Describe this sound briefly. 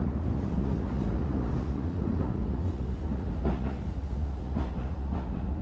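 Keisei Line electric commuter train running along the track, heard from inside the carriage: a steady rumble with scattered sharp clacks of the wheels over rail joints.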